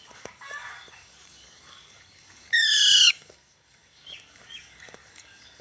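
Alexandrine parakeet giving one loud, harsh squawk about three seconds in, lasting about half a second and falling slightly in pitch. A couple of faint short chirps follow.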